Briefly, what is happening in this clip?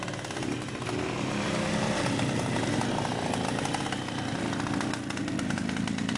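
Vintage trials motorcycle engines revving up and down as the riders work the throttle, the pitch rising and falling again and again.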